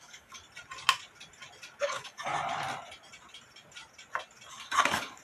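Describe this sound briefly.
Clicks, a brief scrape and a cluster of knocks from handling a wooden cuckoo clock case and its bellows, with a spring being unhooked.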